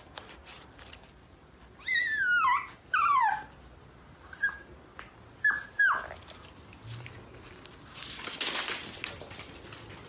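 Chihuahua whining: two long whines that fall in pitch, then three short, high whimpers. A rustle near the end.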